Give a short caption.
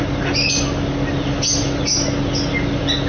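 Many short, high-pitched animal chirps and squeaks, scattered irregularly, over a steady low hum.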